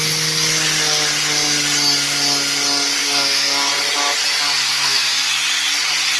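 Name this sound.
rotary sander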